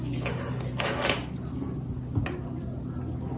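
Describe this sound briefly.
Light clicks and rustles of fingers handling and twisting thin stripped copper wire strands, over a steady low hum.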